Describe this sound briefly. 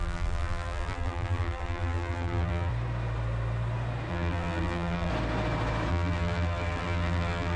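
Tractor's diesel engine running, heard from inside the cab.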